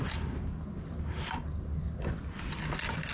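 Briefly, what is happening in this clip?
Small metallic clicks and handling noises from an AK-47 that is failing to chamber a round.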